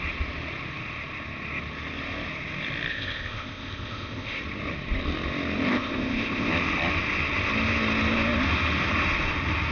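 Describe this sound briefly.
Continuous engine noise mixed with wind on the microphone, swelling and easing in level without a break.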